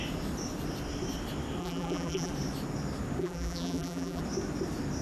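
Marker pen writing on a whiteboard: faint squeaks and light taps from the pen strokes over a steady room hiss. A faint high chirping runs through the background.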